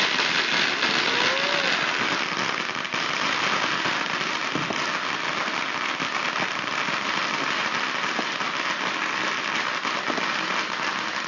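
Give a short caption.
Fireworks and firecrackers going off together in a dense, continuous crackle of pops and bangs, with aerial bursts overhead.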